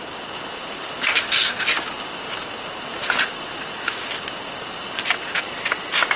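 Paper pages of a user manual being leafed through: faint rustles about half a second in and again in the middle, then a cluster of short rustles and light clicks near the end.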